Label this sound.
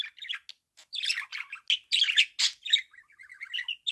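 budgerigar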